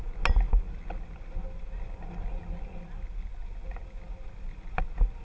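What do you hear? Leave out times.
Wind rushing over the microphone and a low road rumble from a camera riding on a moving bicycle, with about ten sharp knocks scattered through.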